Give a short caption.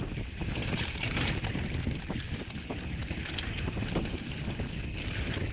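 Mountain bike descending a rocky dirt singletrack: wind buffeting the handlebar-mounted camera's microphone over a steady rumble of tyres on dirt, with scattered knocks and rattles from the bike as it rolls over rocks and bumps.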